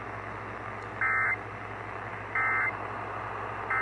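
An emergency radio tuned to an AM station sounds the Emergency Alert System end-of-message: three short, harsh, buzzy data bursts about a second and a third apart, over steady radio hiss. These bursts signal that the alert broadcast has ended.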